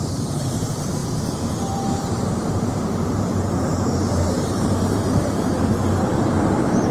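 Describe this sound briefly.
Class 43 HST diesel power cars running. First a train pulls out with a steady engine note, wheel and rail noise and a high rushing hiss. Later the steady hum of HST power cars sits at the platforms.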